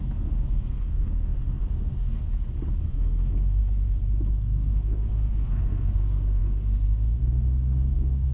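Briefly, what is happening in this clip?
Steady low rumble of a Subaru Outback's engine and tyres on a wet road, heard from inside the cabin while driving in heavy rain.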